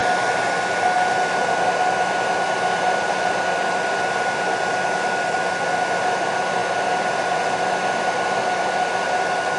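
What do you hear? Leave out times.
Conair hand-held hair dryer switched on, running steadily with a high whine over its rushing air.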